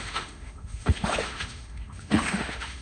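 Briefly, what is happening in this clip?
Muddy water being bailed from a shallow ditch with a metal basin.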